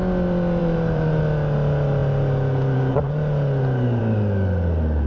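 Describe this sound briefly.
A 2021 Kawasaki ZX-10R's inline-four engine heard from the rider's seat. It starts on a steady low note.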